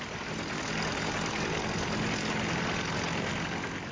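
Propeller airplane flying past: a steady engine drone that swells to its loudest about halfway through and fades away near the end.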